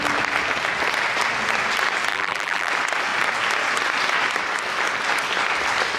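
Audience applauding in a concert hall: a dense, steady clapping of many hands.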